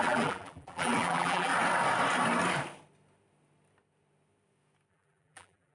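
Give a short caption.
A metal fork stirring flour-and-milk batter in an enamel bowl, clinking against the bowl, with a quick run of beating strokes.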